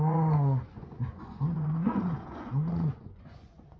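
Dog play-growling in a tug of war over a plush toy: three growls, the middle one rising briefly in pitch, dying away near the end.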